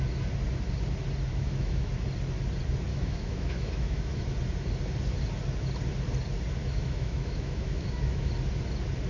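Steady low rumble of an idling vehicle heard from inside its cabin, with a faint regular ticking.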